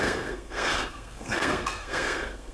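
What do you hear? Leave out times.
A man breathing hard and faintly through a set of dumbbell push presses.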